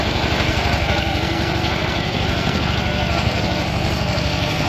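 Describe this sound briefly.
Two-wheel walking tractor engine running steadily as it tows a trailer cart.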